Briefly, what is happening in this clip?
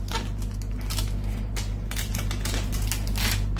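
Fingernail picking at and peeling the protective plastic film off the glass back of a Redmi K20 phone: a run of irregular small clicks and crackles.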